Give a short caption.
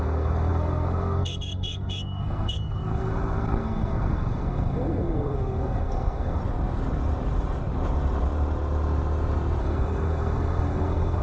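Sport motorcycle engine running under way with wind rush on the microphone, its pitch rising and falling as the bike accelerates past a car.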